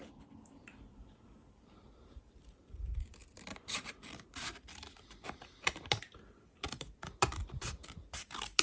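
Small scissors snipping through Fluid 100 watercolour paper, cutting around stamped images in a run of short, irregular, faint snips that start about two and a half seconds in.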